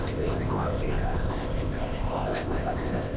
lots of people celebrating a warm summer evening at Brüsseler Platz. this place has become a public meeting point during the last years.
(Sony PCM D50 + OKM, binaural walk)